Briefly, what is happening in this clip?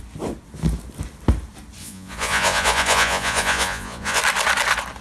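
Close-miked handling of a large cardboard matchbox.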